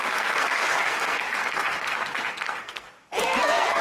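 Audience applause, a dense patter of clapping that fades out about three seconds in. After a brief silence, voices start up near the end.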